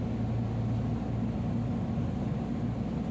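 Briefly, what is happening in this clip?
Steady low hum and hiss inside a standing electric commuter train carriage, from the train's air conditioning and onboard equipment running while it waits to depart.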